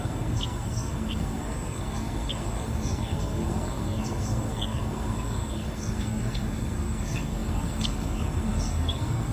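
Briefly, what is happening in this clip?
Outdoor garden ambience: small birds chirping in frequent short, quick notes over a steady high-pitched hum and a low rumble.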